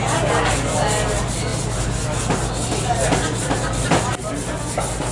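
Close rubbing and rustling handling noise as a sheathed knife is picked up and turned in the hands, with one sharp click a little after three and a half seconds in.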